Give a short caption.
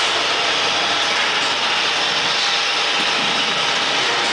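Automatic powder bag-filling and bag-sewing machine running: steady, loud industrial machinery noise as the filled woven bag is carried along the conveyor toward the sewing head.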